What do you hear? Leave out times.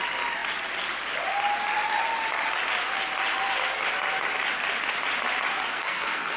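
Audience applauding, with many hands clapping steadily and a few faint voices calling out over it.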